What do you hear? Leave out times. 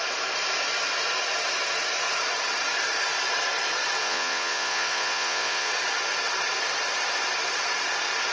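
Honeybees buzzing.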